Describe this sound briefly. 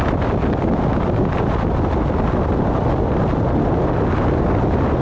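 Wind buffeting the microphone: a steady, loud, low rumble that never lets up.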